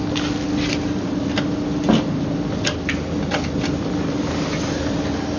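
A steady low hum with scattered sharp clicks and taps; the loudest is a single knock about two seconds in. An elevator's landing call button is pressed among them.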